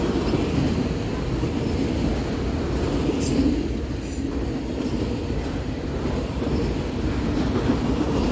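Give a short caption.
Freight cars of a Norfolk Southern train rolling past, a steady loud rumble of steel wheels on the rails with faint high wheel squeal.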